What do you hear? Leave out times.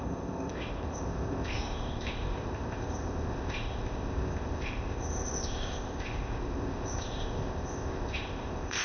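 Natural outdoor ambience: small birds chirping over a steady low rush.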